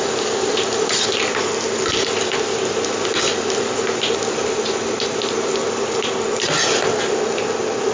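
Sliced onions frying golden in hot oil and ghee, a steady sizzle. A steel slotted spoon scrapes and clinks against the pot a few times as they are stirred and lifted out.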